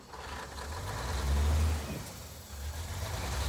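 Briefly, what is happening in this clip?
A 1986 International tandem dump truck's engine starting from cold and revving.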